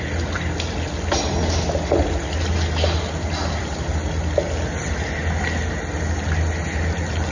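Water from a sink tap running steadily into a washbasin as hands are rubbed under the stream. The running cuts off suddenly about a second before the end, followed by a short, loud thump.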